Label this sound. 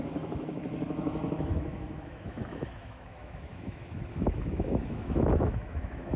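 engine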